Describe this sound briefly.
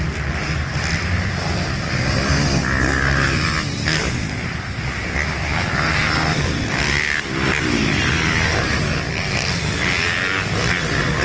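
Pit bikes with 150 cc single-cylinder four-stroke engines racing on a dirt track, their engines revving up and falling back several times over a continuous loud drone.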